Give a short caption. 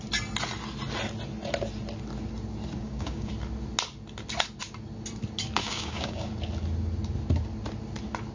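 Sauced crayfish tails being shaken out of a glass jar onto a plate: irregular clicks and taps of the jar with soft wet plops as the tails land, over a low steady hum.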